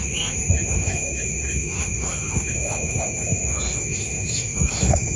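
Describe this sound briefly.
Baby monkey clambering and jumping in a wire-mesh and wood cage.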